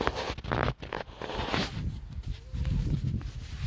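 Handling noise from a phone held at arm's length to record: irregular rustles and bumps with a low rumble.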